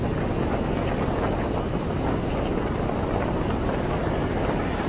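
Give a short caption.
Steady rush of road and wind noise heard from on board a moving vehicle, even in level throughout.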